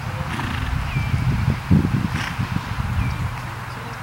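Horse trotting in a sand dressage arena: an uneven low rumble of hoofbeats and breathing that swells, is loudest about two seconds in, then fades.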